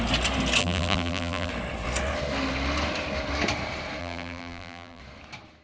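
Engine of a dump truck stuck in mud, running under load as it tries to drive out, with a steady low rumble and scattered knocks. The sound fades out about five seconds in, and there is a short gap of silence at a cut.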